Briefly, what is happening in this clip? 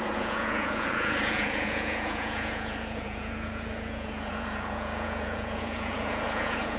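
Airbus Helicopters EC135 twin-turbine helicopter flying low on its arrival approach: a continuous turbine and rotor sound that swells and eases slightly.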